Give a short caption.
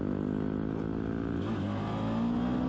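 Engine of a SYM NH T125, a 125 cc single-cylinder motorcycle, running steadily under way.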